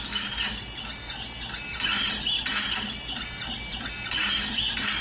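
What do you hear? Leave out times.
Stepper motors of a Shapeoko three-axis CNC machine driven by a TinyG motion controller, whining through a quick series of short moves with brief pauses between them.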